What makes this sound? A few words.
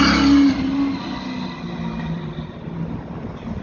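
car engine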